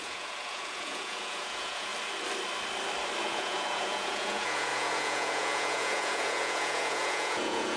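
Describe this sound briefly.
Electric jigsaw sawing through the wooden panel of a cabinet: a steady motor whine over the blade's rasp through the wood, heard in several short stretches that change abruptly in pitch and loudness.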